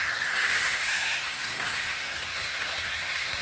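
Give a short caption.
HO scale model train with an EMD E8 locomotive and boxcars running past on the track.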